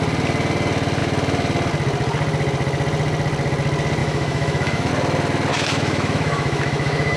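Italika AT110 scooter's small single-cylinder four-stroke engine running steadily at low speed while ridden slowly over a dirt street, with a brief rush of noise about five and a half seconds in.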